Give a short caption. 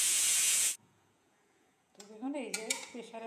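Pressure cooker letting off steam.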